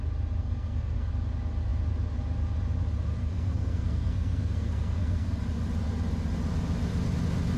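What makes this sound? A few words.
train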